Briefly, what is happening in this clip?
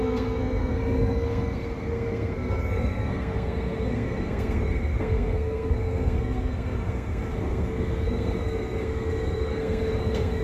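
Škoda 30Tr SOR trolleybus heard from inside the passenger cabin while driving.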